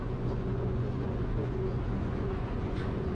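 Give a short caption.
Steady low mechanical rumble and hum.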